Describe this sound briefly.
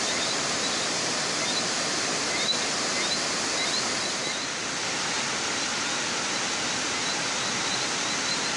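Volcanic hot-spring stream rushing and splashing over rocks in a steady, even rush.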